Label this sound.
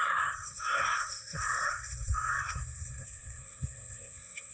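crow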